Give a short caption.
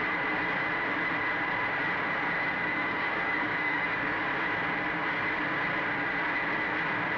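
Avrocar turbo rotor on its ground test rig, driven by air ducted from an Orenda turbojet, running with a loud, steady jet rush and whine.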